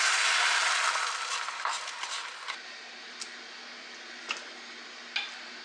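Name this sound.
frying egg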